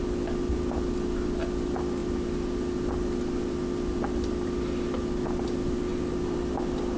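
A steady low electrical hum, with faint, irregular light ticks about once or twice a second.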